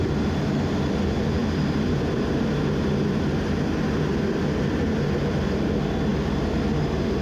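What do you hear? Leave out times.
EA-18G Growler's jet engines running on a carrier deck, heard from inside the cockpit: a steady, loud rumble with a faint high whine on top.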